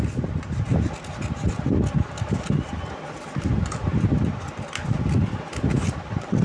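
Stiff card paper being handled and trimmed with small scissors: uneven low rustling and dull knocks, with a few sharp snips.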